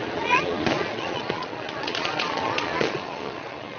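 Firecrackers bursting in a burning Dussehra Ravan effigy: scattered sharp cracks, the loudest about a second in and near three seconds, over the shouting and chatter of a large crowd.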